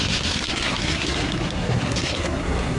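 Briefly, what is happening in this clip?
Surf washing over a pebble beach: a steady hiss with fine crackling through it.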